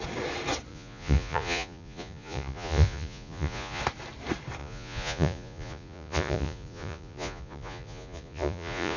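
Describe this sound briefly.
Fabric bags being handled and unpacked in a small room: rustling, a zipper-like rasp and scattered knocks and taps.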